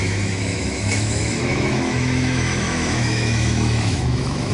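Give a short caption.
Ducati 998 RS superbike's 90-degree V-twin engine running loudly and being blipped, its pitch rising and falling again and again.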